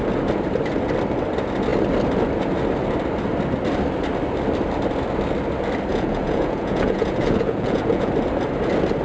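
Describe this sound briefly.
Steady rumble of road and engine noise from a moving vehicle, heard from on board as it drives along a paved road.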